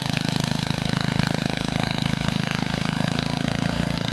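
Single-cylinder Tecumseh vertical-shaft engine on a rear-tine rototiller, running steadily with a rapid, even firing pulse while the tines churn into grassy soil.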